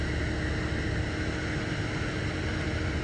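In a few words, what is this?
engine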